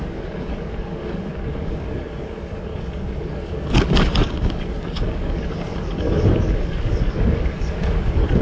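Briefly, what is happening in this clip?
Wind rushing over a bicycle-mounted action camera's microphone while riding, over a steady low rumble of the ride.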